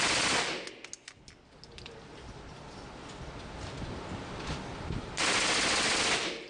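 Machine gun firing two short fully automatic bursts, the first about a third of half a second in and a longer one of about a second near the end. Each burst echoes briefly in the indoor range.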